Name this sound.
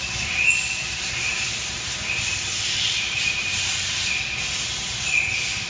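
hiss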